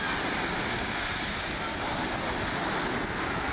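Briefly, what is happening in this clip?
Sea waves breaking and washing over a pebble beach: a steady, loud rush of surf.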